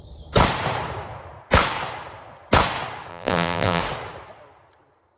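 Girsan MC312 12-gauge inertia-driven semi-automatic shotgun fired five times, the shots coming closer together toward the end (the last two less than half a second apart), each followed by a short echo dying away.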